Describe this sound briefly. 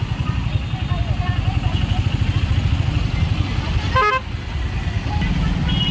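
Busy roadside ambience: a steady low rumble of road traffic under crowd voices, with a few short vehicle horn toots.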